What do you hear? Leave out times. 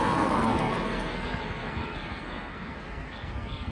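Road traffic on a wide city street.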